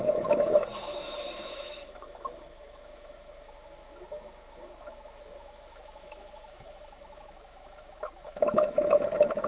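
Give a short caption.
A scuba diver breathing underwater through a regulator: a short hiss on each inhalation.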